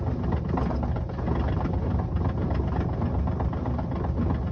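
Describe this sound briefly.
Black+Decker 0.9 cu ft portable top-load washing machine running: a steady motor hum with a fast, continuous rattle of vibration.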